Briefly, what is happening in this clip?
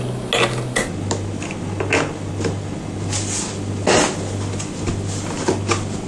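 Large plastic toy building blocks being pressed onto one another and set down: irregular clicks and knocks of hard plastic on plastic, with a few louder sharp snaps among them.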